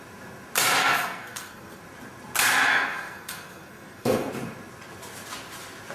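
Staple gun firing three times, about two seconds apart, driving staples through canvas into a wooden stretcher frame. Each shot is a sharp snap with a short fading tail, and there are lighter clicks between the shots.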